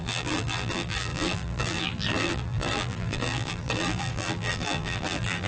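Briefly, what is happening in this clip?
Hoof rasp filing a horse's bare hoof during a trim: quick repeated scraping strokes, a short pause.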